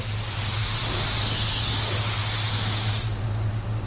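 Automotive paint spray gun hissing steadily as it lays down a wet coat of base on a car panel. The air cuts off a little over three seconds in. A steady low hum runs underneath.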